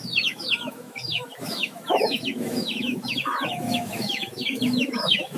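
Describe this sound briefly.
Chicks peeping.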